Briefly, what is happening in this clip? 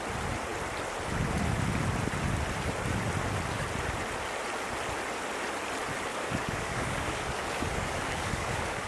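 Shallow, clear mountain river running over a pebble bed.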